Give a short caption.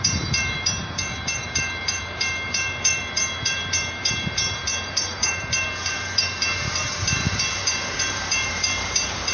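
Railroad grade-crossing warning bell ringing in rapid, even strikes, over the low rumble of a Metra bilevel commuter train rolling through the crossing.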